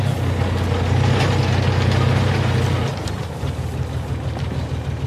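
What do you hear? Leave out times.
Small site dumper's diesel engine running and growing louder as the soil-laden machine drives up.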